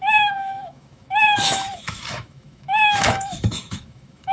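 A children's sound book's built-in speaker plays the same recorded cat meow four times over, each a short flat-pitched call. There are a few sharp clicks between the calls.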